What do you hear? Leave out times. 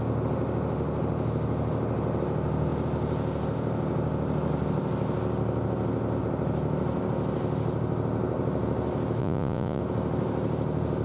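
Small ferry boat's engine running steadily under way, with water rushing and splashing along the hull in a choppy swell.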